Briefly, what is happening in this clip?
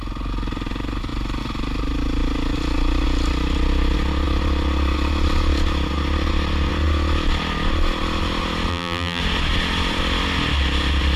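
Dirt bike engine running under way, the throttle easing off and picking up again several times.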